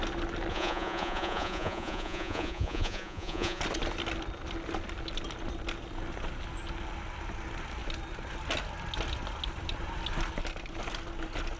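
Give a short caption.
Giant Reign X1 full-suspension mountain bike riding down a rough dirt trail: tyres rumbling over the ground while the chain and frame rattle and clatter, in louder bursts over the bumpier stretches, with a steady hum underneath.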